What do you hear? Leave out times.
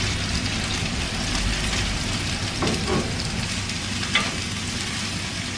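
Chopped green onion dropped into hot sesame oil in a frying pan.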